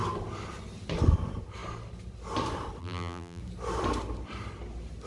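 A man breathing hard and gasping, about one heavy breath a second, winded from climbing many flights of stairs. A single thump comes about a second in.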